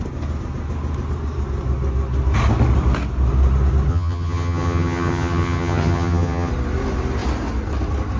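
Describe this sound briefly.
Snowmobile engine started in an enclosed trailer on a cold morning: a few clicks and knocks.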